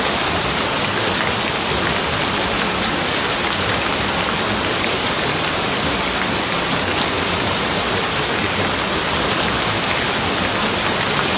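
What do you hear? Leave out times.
Gentle rain falling steadily, an even hiss with faint scattered drop ticks throughout.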